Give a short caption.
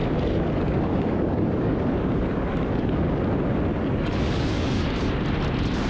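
Rushing airflow of a wingsuit freefall buffeting a GoPro action camera's microphone.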